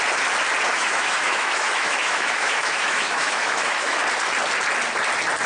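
Audience applauding steadily in a lecture hall, many hands clapping at once.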